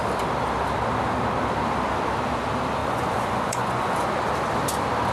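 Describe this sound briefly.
A small electric fan running steadily, with a few light clicks as the wire and soldering iron are handled.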